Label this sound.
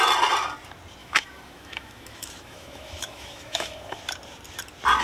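roti on griddle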